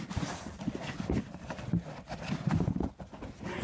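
Handling noise: several short knocks and bumps at uneven spacing, the loudest about a second in and just before the end, as a shoe and the filming phone are moved about.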